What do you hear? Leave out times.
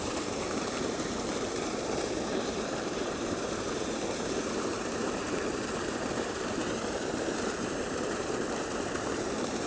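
Steady rush of water gushing from a spillway outfall pipe into a small creek running high with floodwater.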